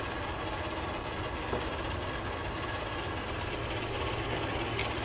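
Steady low background hum, with a faint click about five seconds in.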